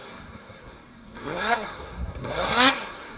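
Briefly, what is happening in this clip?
Two-stroke mountain snowmobile engine revving in three short bursts, its pitch rising and falling each time. The last burst is the loudest.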